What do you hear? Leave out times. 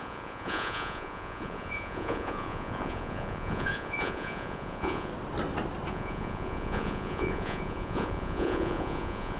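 British Rail Class 03 diesel shunter D2112 running with a train of wagons: a continuous engine rumble with frequent clanks and knocks from the wagons on the track.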